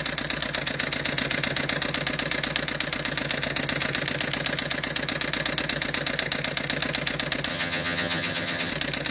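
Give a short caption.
Homemade scrap-built Stirling (hot-air) engine running steadily, its flame-heated cylinder and flywheel mechanism making a rapid, even clatter.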